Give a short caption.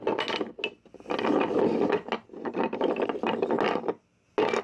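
Wooden burr puzzle being taken apart by hand: interlocking wooden pieces sliding and rubbing against each other, with many clicks and knocks as they come free and knock together.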